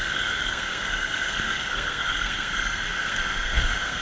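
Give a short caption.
Shallow creek water running steadily over flat shale rock.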